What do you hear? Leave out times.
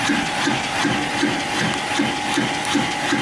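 Magnetic ball circulating inside a vertical ring of clear plastic hose, driven by an electromagnetic coil at the bottom of the ring.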